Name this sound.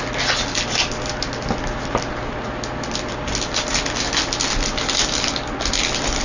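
foil wrapper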